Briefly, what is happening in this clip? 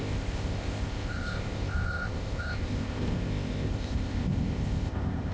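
Diesel engine of a Komatsu tracked excavator running steadily.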